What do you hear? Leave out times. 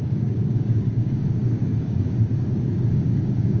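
Steady jet airliner cabin noise on the approach to land: engine and airflow noise heard from inside the cabin, a deep even rumble at a constant level.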